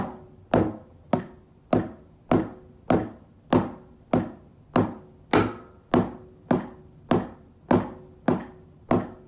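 Wooden drumsticks striking a practice pad in single strokes, eight on one hand and then eight on the other. The strokes are evenly spaced at about 100 a minute, each a sharp tap that dies away quickly.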